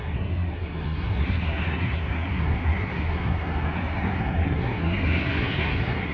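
Steady outdoor rushing noise with a low rumble, and a faint engine drone coming in about halfway through.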